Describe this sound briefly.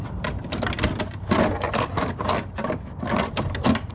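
Hands working at the plastic front cover of a Permobil M300 power wheelchair to pull it free: a run of irregular plastic clicks, taps and rattles.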